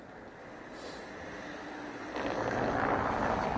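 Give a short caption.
A vehicle passing by.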